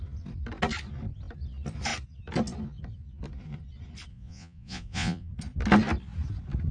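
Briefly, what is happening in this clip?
Thin plastic bottle crackling and clicking as it is cut and its flaps pushed in by hand.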